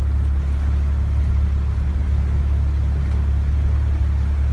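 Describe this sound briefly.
A boat motor running steadily at constant speed, a loud, even low hum.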